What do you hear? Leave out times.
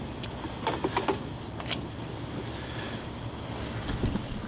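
A plastic motorcycle windshield and its metal mounting brackets knocking and clattering as the windshield is lifted off the handlebars during a test fit.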